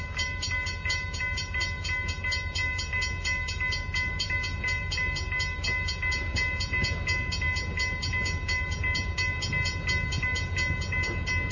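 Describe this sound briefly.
Railroad grade-crossing warning bell ringing steadily.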